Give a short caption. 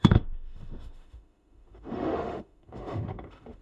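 Sharp metal clinks and knocks, scattered irregularly, as the parts of a hot steel core-box die for shell sand cores are knocked, opened and set down on a bench.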